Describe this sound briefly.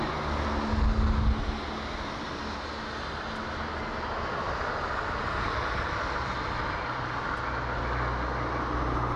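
Airbus A330 freighter's twin jet engines running up for takeoff as it starts its roll on a wet runway: a steady, loud noise.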